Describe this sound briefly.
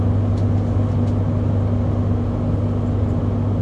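Steady hum inside an electric commuter train carriage standing at a station platform.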